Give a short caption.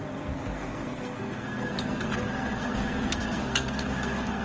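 A steady machine hum from heavy equipment running, with scattered metallic clinks and taps as hydraulic hose fittings and tools are handled.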